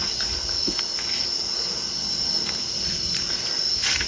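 Insects trilling outdoors, one steady high-pitched note that never breaks, with faint rustles and light knocks from the phone being handled.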